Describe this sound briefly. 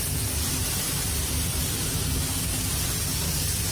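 Gravity-feed spray gun hissing steadily as it sprays primer onto a car's rear door and quarter panel. Under it runs the even rush and low hum of the spray booth's air flow.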